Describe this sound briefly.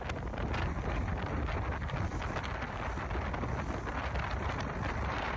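Steady wind buffeting the microphone on a moving ferry, mixed with the boat's running noise as a constant low rumble.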